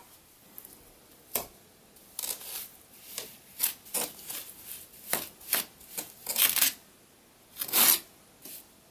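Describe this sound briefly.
Metal hand tools scraping and clinking on flagstones and mortar while a cracked stone floor is repaired.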